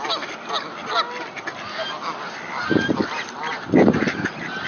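Domestic ducks quacking and calling over and over, several short calls a second, with two louder bursts of noise about three and four seconds in.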